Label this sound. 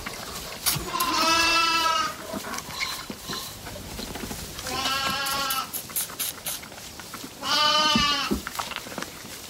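lamb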